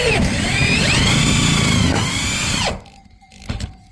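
Corded electric drill boring through corrugated galvanized metal roofing sheet, its motor whine rising and falling in pitch as the trigger is squeezed and eased over the grinding of the bit in the metal. The drill stops about three seconds in, leaving a few light clicks.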